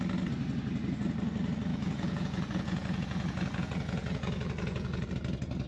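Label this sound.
motorcycle engine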